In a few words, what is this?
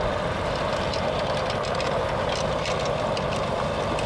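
truck engine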